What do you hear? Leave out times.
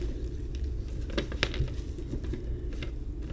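Paper rustling and crinkling as a folded card is drawn out of a box and handled, with a few short, sharp crackles.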